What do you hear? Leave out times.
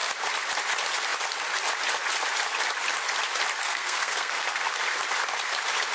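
Theatre audience applauding steadily, a dense patter of many hands clapping, as the performers take their bow and leave the stage.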